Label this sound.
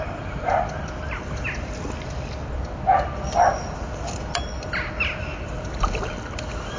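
splashing water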